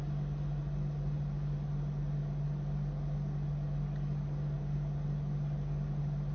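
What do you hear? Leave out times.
A steady low hum that does not change in pitch or level.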